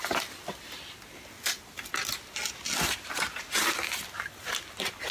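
Paper and plastic mailing envelopes rustling, crinkling and tearing as they are opened by hand, in short scattered rustles, the loudest a little past two and a half seconds in.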